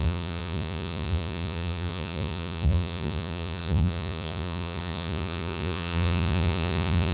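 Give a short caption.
Truck engine running with road noise, heard from inside the cab while the truck drives slowly.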